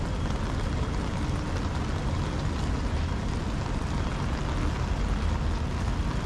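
Steady rain on a wet city street heard from under an umbrella: an even hiss over a deep, constant rumble of road traffic.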